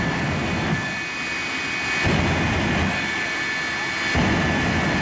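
Jet truck's jet engine running at full blast with a steady high whine under a dense roar. Its afterburner flame sends a low rumble that surges about every two seconds.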